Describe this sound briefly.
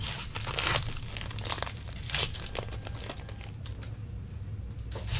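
A trading card pack's wrapper being torn open and crinkled by hand.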